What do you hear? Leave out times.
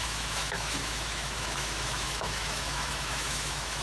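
Marinated beef slices and garlic sizzling steadily in a hot wok as they are stir-fried.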